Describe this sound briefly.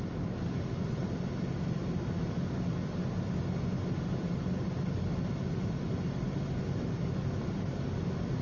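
Towbarless aircraft tug's engine running steadily under load as it moves a Boeing 787-10 held by the nosewheel, heard from inside the tug's cab.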